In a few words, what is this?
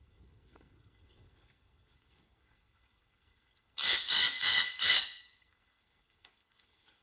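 parrot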